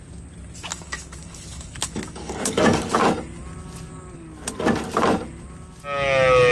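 Dry sticks rustling and clacking in two bursts as they are pulled from a woodpile, then a cow moos once about five and a half seconds in, the call falling in pitch and then holding for a couple of seconds.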